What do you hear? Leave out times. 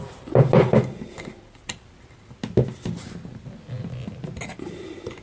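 Rusty Ingersoll Rand air impact wrench being worked apart by hand with a screwdriver: scattered metal clicks, knocks and light scrapes, sometimes in quick clusters, with quiet gaps between them.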